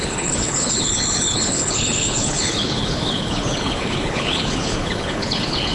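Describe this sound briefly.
Outdoor nature ambience.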